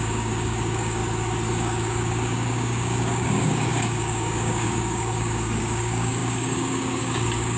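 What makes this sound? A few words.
tractor engine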